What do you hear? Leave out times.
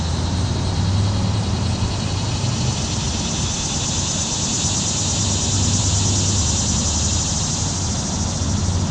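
Steady outdoor background noise.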